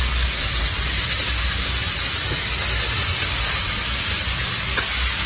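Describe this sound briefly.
Mixed vegetables frying in oil in a pan over low heat, giving a steady sizzle with a few faint crackles.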